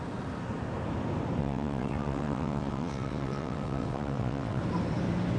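Steady outdoor background noise with a low rumble.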